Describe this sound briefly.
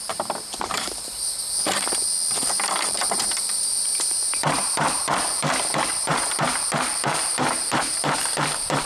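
Hammer blows knocking dried mortar off the underside of a plastic shower base.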